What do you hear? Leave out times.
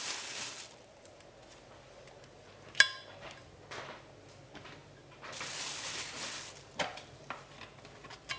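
Kitchen knife cutting mushrooms and spring onions: the blade strikes a hard worktop in scattered, irregular clicks that ring briefly. A few short stretches of rustling come in between.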